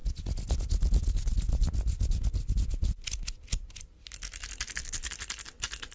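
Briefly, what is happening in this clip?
Fast ASMR hand sounds made right at the microphone.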